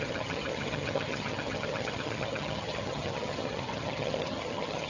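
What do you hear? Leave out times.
Small forest stream trickling and pouring steadily into a shallow pool.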